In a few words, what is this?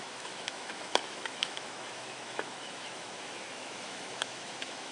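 outdoor ambience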